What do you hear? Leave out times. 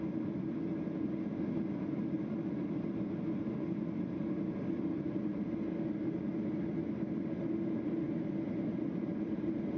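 Jet airliner cabin noise during the climb after takeoff: a steady low drone of engines and airflow heard from inside the cabin, with faint steady whining tones above it.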